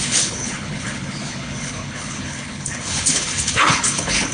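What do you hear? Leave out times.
A Border Collie and a Yorkshire terrier play-fighting, barking in short bursts, several in quick succession, with quieter gaps between the clusters.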